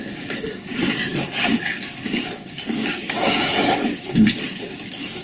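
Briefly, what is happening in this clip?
Light clicks and rustles of tableware while people eat: plates, forks and a snack wrapper handled on a wooden table.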